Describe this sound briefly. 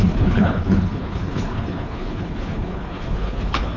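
Street ambience on a walk along a quiet city street.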